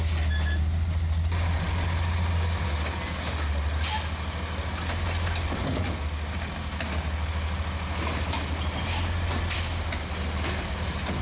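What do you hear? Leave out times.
Diesel engine of an automated side-loader garbage truck running steadily while the hydraulic arm works, with sharp knocks of carts being tipped and set down, and a few short hisses of the air brakes.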